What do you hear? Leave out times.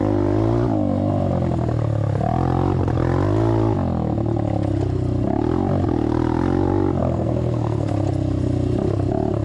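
Honda CRF150F's single-cylinder four-stroke engine with its exhaust baffle removed, revving up and down continuously as the throttle is opened and closed.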